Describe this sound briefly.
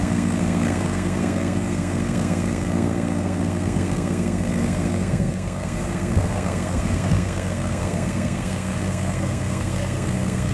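A light aircraft's propeller engine ticking over a little way off. After a short break, the engine of a Czaw SportCruiser runs steadily at idle close by, louder, with its propeller turning.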